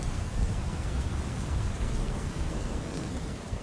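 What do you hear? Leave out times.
Steady rain falling.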